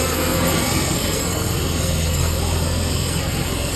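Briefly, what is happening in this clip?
Car engine idling steadily, a low, even hum heard from underneath the car.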